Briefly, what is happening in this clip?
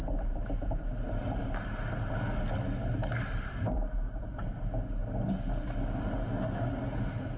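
Loud, steady low rumble picked up by a camera microphone fixed behind an ice hockey net.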